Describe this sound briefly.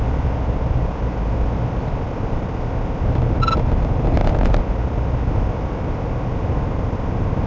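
Car driving on a narrow, rough mountain road, heard from inside: a steady low engine and road rumble.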